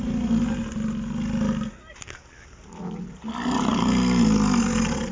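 American bison bellowing: two long, deep roars, the second louder.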